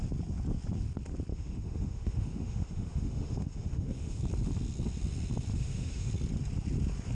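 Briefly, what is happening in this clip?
Canyon Grail gravel bike riding over a leaf-covered dirt trail: a steady rumble of wind buffeting the handlebar-mounted camera's microphone, mixed with tyre and trail noise.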